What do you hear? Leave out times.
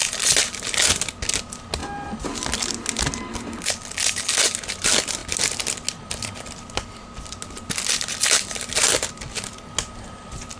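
Foil O-Pee-Chee hockey card packs being crinkled and torn open.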